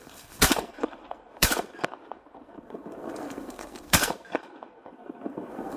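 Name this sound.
shotgun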